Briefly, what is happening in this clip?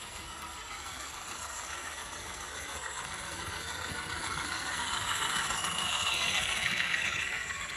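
HO-scale model freight train running on the layout track, a steady rolling rumble and rattle of the cars' wheels.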